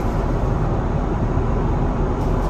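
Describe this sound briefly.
Steady cabin noise of an Airbus A330-900neo airliner in flight: a deep rumble of engine and airflow noise.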